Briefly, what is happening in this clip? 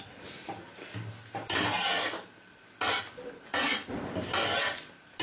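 Metal spoons scraping and clinking against steel plates in irregular bursts, with quieter gaps between.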